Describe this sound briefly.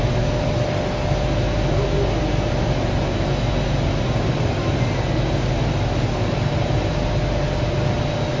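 Interior of a C751A metro car standing at a platform: the steady hum and rumble of the train's onboard equipment.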